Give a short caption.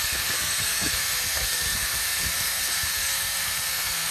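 Power grinder running steadily with a constant whine, its spinning abrasive wheel grinding rust off the steel jaws of old metal snips. The rough contact sound comes in stretches.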